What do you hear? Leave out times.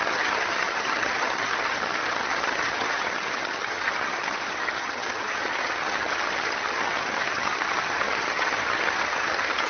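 A large audience applauding steadily for nearly half a minute.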